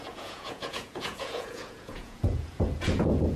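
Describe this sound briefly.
Old wallpaper border being scraped and picked at by hand where the wall meets the ceiling: a run of short scratching rubs.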